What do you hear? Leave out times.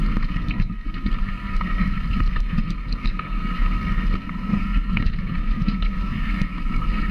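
An engine running steadily at an even pitch, with a heavy low rumble underneath.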